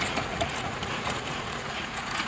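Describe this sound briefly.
American Flyer model freight train rolling past close by on metal track, a steady rumble with a dense rattle of rapid wheel clicks.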